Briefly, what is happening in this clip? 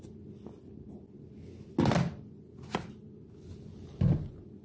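Plastic parts of an automatic foaming soap dispenser knocking and clicking as the soap reservoir is fitted into the body: four sharp knocks.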